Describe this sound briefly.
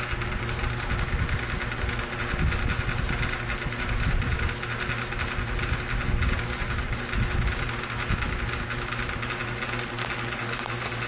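A steady low mechanical hum, like a small motor or fan, with an uneven low rumble and a few faint clicks.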